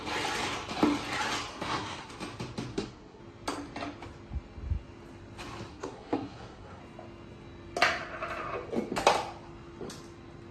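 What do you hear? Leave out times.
A spoon stirring iced lemon tea in a plastic cup, with ice clinking and rattling against the sides.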